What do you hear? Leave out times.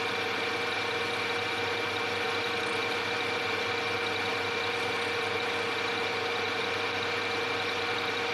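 Metal lathe running steadily with its chuck turning: an even mechanical hum with a held mid tone and a higher steady whine.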